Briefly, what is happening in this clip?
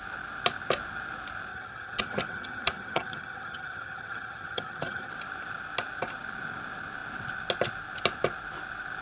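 Key presses on the keypad of an Elektronika MK-161 programmable calculator: irregular single clicks and quick pairs as a line of code is typed in, over a steady faint high hum.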